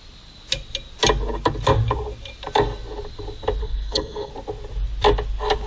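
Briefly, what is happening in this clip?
Irregular clicks and light knocks, several with a brief ringing tone.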